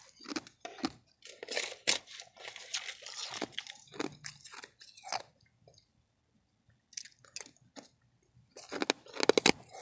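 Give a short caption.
Refrozen powdery ice crunched and chewed close to the microphone, in runs of crisp crunches with short pauses between mouthfuls.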